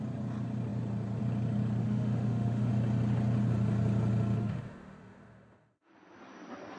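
Audi R8 GT's 5.2-litre V10 with a Larini exhaust idling steadily, then dying away about four and a half seconds in to a moment of silence. A fainter car engine comes in near the end.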